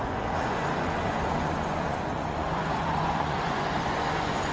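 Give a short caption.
City road traffic.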